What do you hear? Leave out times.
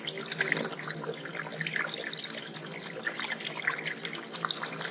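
Water trickling and splashing steadily in a small backyard bird pond.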